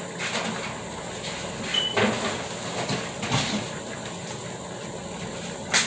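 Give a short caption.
Occasional knocks and clunks of someone moving about a kitchen, fetching things, over a steady low background hum.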